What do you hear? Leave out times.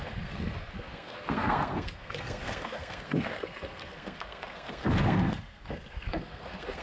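Kayak moving down a fast-running creek: water rushing and splashing around the boat, with irregular knocks and splashes scattered through.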